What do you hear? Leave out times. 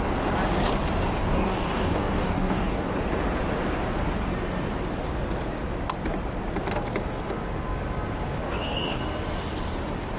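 City street traffic heard from a moving bicycle: cars and buses running past in a steady rumble, with a few sharp clicks along the way.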